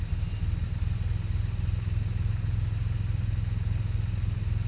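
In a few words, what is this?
tractor engine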